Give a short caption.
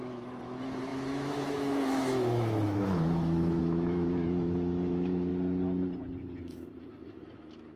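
2002 Ford Ranger rally truck passing at full throttle on a gravel road, its engine note dropping in pitch as it goes by over the noise of tyres on gravel.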